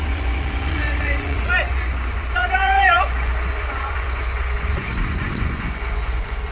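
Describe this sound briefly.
Doosan DX225LCA excavator's diesel engine running under load, its low drone shifting as the arm and bucket work.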